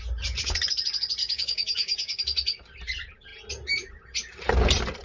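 Masked lovebirds, blue-mask and yellow-collared, chattering: a rapid run of high, fast-repeated chirps lasting about two seconds, then scattered shorter calls and a louder noisy burst near the end.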